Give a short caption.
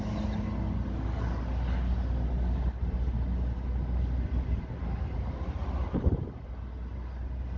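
Road and engine noise from inside a moving car in traffic: a steady low rumble.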